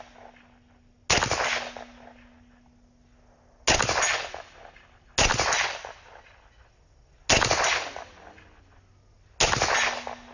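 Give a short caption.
Six shots from an 8.6 Blackout AR pistol with an 8-inch barrel, firing supersonic 210-grain Barnes TSX loads in slow semi-automatic fire.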